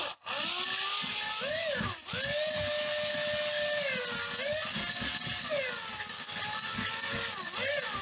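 Cordless drill motor whining as it spins a mesh basket of watch parts in a mason jar of cleaning solution, washing the parts. It starts, stops for a moment, then runs on, its pitch dipping and rising several times as the trigger is eased off and squeezed again.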